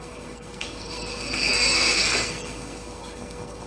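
A faint click, then a draw of air through a vape tank's airflow: a hiss with a light whistle that builds for about a second and a half and stops.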